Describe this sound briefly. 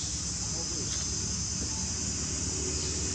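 Steady high-pitched insect chorus that keeps up throughout.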